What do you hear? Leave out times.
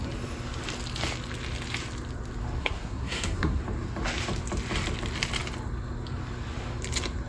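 Sticky cooked glutinous rice being scooped off a plate and dropped into a pot of coconut-milk and brown-sugar syrup: soft squishy scrapes and irregular clicks of the utensil.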